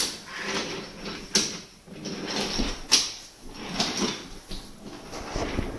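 Children handling toys: scattered knocks and clatter of plastic and wooden toy pieces, several sharp ones spaced a second or so apart.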